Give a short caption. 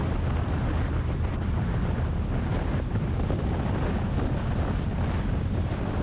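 Wind buffeting the microphone of a moving motorcycle, over the low drone of its engine and tyres.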